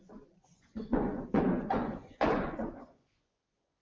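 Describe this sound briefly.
A run of about five dull thumps and knocks, each dying away quickly, with muffled talk among them.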